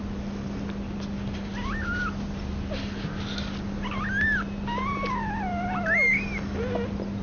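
Young kittens giving thin, high-pitched mews, about six short squeaks rising and falling in pitch plus one longer wavering cry around the middle, while they jostle at the mother cat's belly to nurse. A faint steady hum runs underneath.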